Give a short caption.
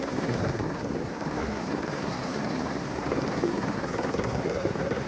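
Helicopter hovering close by: steady rotor chop and turbine noise, with no let-up.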